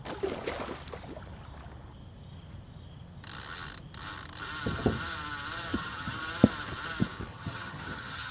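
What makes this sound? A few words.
fishing reel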